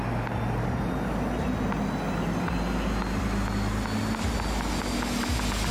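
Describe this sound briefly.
Heavy-duty pickup truck driving on a highway while towing a large trailer: a steady low engine drone over tyre and road noise.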